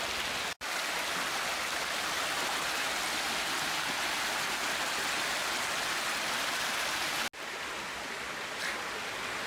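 Shallow creek running over rocks: a steady rushing of water, broken twice by brief cuts, about a second in and again near the end, and a little quieter after the second.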